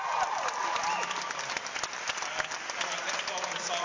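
A large audience applauding, with high-pitched cheering shrieks fading out in about the first second.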